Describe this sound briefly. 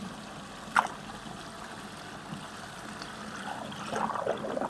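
Water swirling steadily down a whirlpool drain hole.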